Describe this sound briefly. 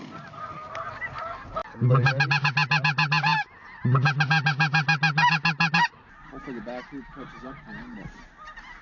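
Snow geese honking in a dense, rapid chorus of high calls.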